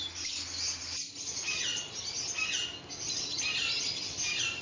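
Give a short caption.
Caged lovebirds chirping and chattering continuously with high, shrill chirps.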